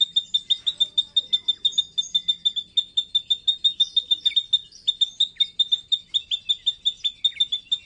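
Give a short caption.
Drongo singing a long rolling trill. First comes a fast, steady series of high notes.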